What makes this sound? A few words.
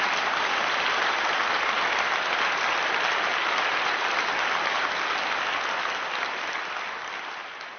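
applause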